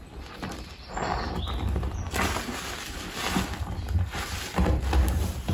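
Hands squeezing and kneading foam-soaked sponges in a basin of soapy water: soft wet squelching with liquid dripping back into the foam, and a sharp squelch about two and a half seconds in, with more squelches later.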